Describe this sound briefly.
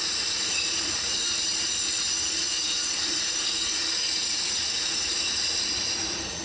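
Double-deck metronom regional train running slowly through the station, its wheels giving a steady, high-pitched squeal over the rumble of the train.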